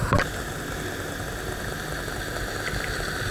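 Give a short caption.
Scattered small clicks and knocks of handling and kitchen objects.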